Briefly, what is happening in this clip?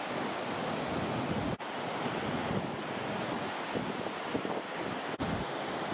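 Ocean waves breaking and rushing in a steady roar of surf, with wind buffeting the microphone. The sound is broken by a few sudden cuts.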